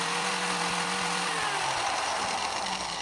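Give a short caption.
Angle grinder running with an abrasive disc as a small steel block is ground against it, throwing sparks.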